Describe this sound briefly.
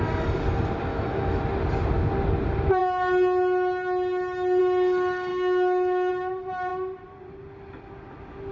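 WCAM3 electric locomotive moving off with its train: wheels rumbling and clacking over the rails under a steady electric whine from its DC blowers.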